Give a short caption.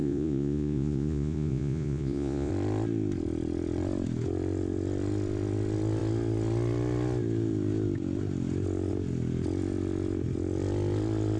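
Apollo RFZ 125cc pit bike's single-cylinder four-stroke engine under way, its note climbing and dropping several times as the throttle is worked.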